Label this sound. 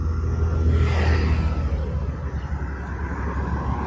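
traffic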